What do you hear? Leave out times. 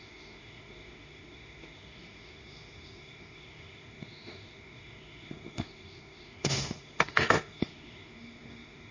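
Crickets and other insects chirping steadily, a thin high buzz with small repeated chirps over it. A few sharp clicks of the radio's buttons being pressed are scattered through it.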